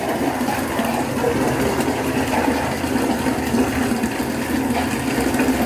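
Bath tap running steadily into a filling bathtub: an even gush of water.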